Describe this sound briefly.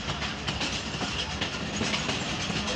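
Passenger train coach running slowly, heard from its open doorway: a steady rumble with irregular sharp clicks as the wheels pass over rail joints.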